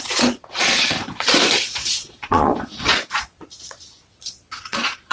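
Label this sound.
packaging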